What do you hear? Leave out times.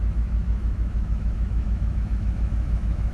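Houseboat engine running steadily: a loud low rumble with a fast, even throb.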